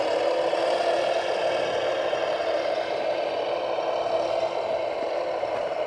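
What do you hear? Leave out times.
Radio-controlled model construction vehicles running.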